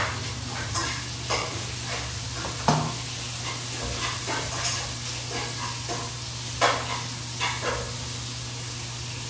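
Food sizzling in a frying pan while a utensil scrapes and stirs it, with about eight irregular clatters of the spoon against the pan, the sharpest about two and a half seconds in. A steady low hum runs underneath.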